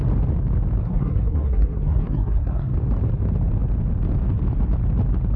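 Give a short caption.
Steady, loud rumble of airflow buffeting a camera mounted under the wing of a light aircraft in flight.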